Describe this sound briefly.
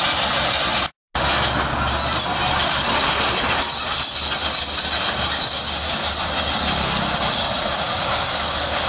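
Shantui SD16 crawler bulldozer working, its steel tracks squealing with a high whine that comes and goes over a steady clanking rattle.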